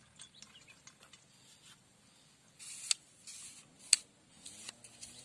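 Fishing rod and reel being handled close to the microphone: scattered light clicks and rustles, then two sharp clicks about a second apart, the second the loudest. A motor's hum rises in near the end.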